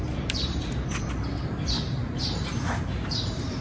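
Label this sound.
bird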